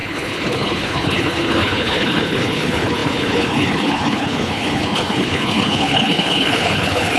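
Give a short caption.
Siemens electric multiple unit pulling away with the rising whine of its traction motors and wheel noise on the rails.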